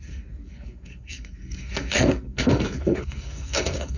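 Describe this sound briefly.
Playing cards fumbled and sprayed out of the hands.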